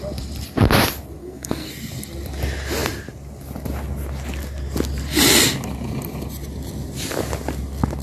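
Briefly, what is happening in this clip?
Skis sliding and scraping over snow.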